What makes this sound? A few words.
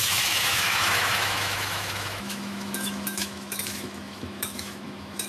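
wok cooking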